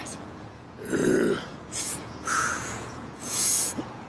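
A man's forceful breaths and grunts of effort while lifting dumbbells: several short bursts about a second apart, the last a long hissing exhale.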